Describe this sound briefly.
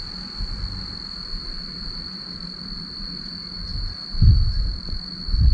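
Crickets trilling in a steady, unbroken high chorus.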